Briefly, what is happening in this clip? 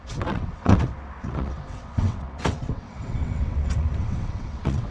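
Woodland Mills bandsaw sawmill head moved by hand along its steel track: a string of sharp metal clanks and knocks.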